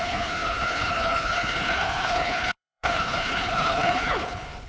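Handheld pneumatic tool broaching a hole, running with a steady high whine that wavers slightly in pitch. The sound cuts out briefly about two and a half seconds in, and near the end the tool winds down with a falling pitch.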